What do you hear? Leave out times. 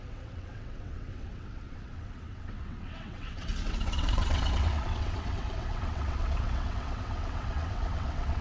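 Vintage tractor engines running as the tractors drive past one after another, a steady low chug.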